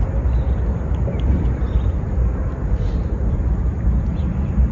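Outdoor ambience: a steady low rumble with a few faint, scattered bird chirps.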